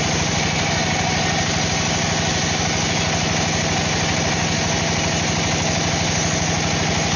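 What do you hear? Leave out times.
Large band sawmill running as its blade cuts along a log: a steady motor hum with a high whine.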